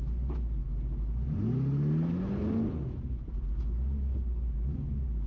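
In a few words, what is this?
car engine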